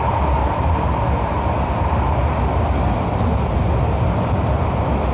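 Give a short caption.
MTR Tung Chung line A-train EMU running at speed, heard from inside the car: a steady rumble of wheels on rail and running gear.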